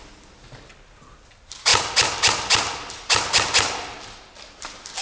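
Airsoft rifle firing single shots, seven sharp snaps in two quick strings of four and three, about three a second, starting a little over one and a half seconds in.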